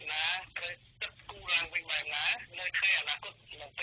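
Speech only: a voice talking without pause in Khmer, with a thin, telephone-like sound.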